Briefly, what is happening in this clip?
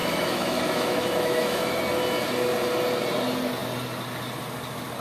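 Cat 330 GC hydraulic excavator's diesel engine running under load.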